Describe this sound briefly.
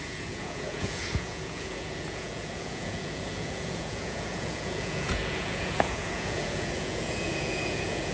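Steady room noise with a few sharp clicks and knocks from a phone being handled and moved around.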